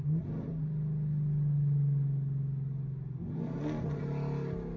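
Fifth-generation Camaro SS 6.2-litre V8 running at a steady drone while driving, then its pitch climbs as it accelerates about three and a half seconds in.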